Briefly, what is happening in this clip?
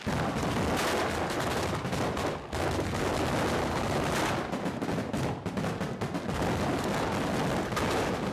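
Fireworks finale heard from the firing position: aerial shells launching and bursting in rapid, overlapping volleys, so dense that the bangs merge into one continuous din.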